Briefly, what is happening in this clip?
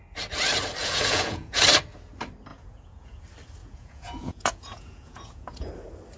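Hand work on the mower's steering bell-crank shaft.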